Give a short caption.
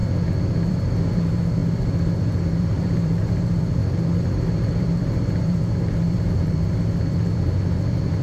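Diesel locomotive engine running at a steady, unchanging speed, a deep drone with a thin high whine above it.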